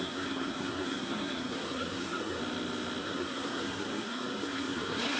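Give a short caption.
Steady electrical mains hum with hiss from an old CRT television showing a still caption.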